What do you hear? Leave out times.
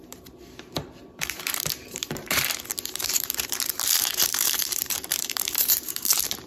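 Foil wrapper of a Star Wars trading-card pack being torn open and crinkled.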